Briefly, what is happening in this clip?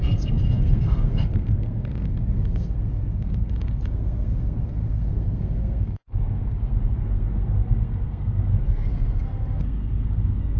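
Steady low rumble of road and engine noise inside a car travelling on an expressway.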